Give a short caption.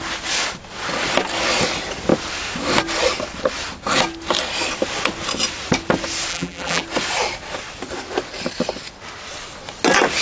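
Knife cutting vegetables on a small wooden cutting board: a run of irregular taps, clicks and scrapes as the blade goes through the food and meets the board.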